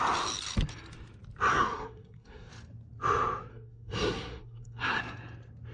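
A climber's heavy breathing from exertion: five loud, noisy breaths about a second apart.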